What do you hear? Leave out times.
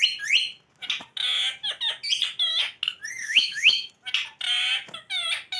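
Caged rose-ringed parakeets (Indian ringnecks) giving rapid, overlapping calls almost without a break.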